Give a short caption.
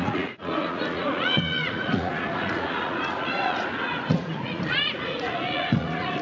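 Sound from the pitch during a football match: shouting voices and a few sharp ball kicks over steady stadium background noise.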